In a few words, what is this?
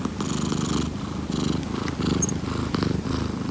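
cat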